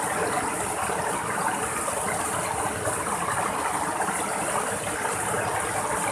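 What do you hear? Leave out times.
Shallow rocky stream running over small cascades between boulders, water splashing and rushing steadily.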